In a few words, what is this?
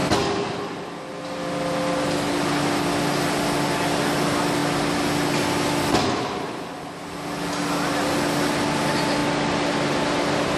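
forging hammer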